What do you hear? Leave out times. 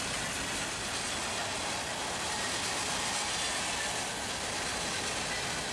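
Freight cars of a long Norfolk Southern mixed freight train (tank cars and covered hoppers) rolling past close by: a loud, steady rumble and clatter of steel wheels on the rails.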